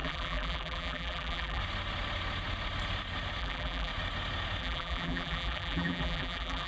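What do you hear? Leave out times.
Caterpillar 3126 inline-six diesel in a 1998 Ford Louisville L8501 dump truck, running steadily at idle with no revving.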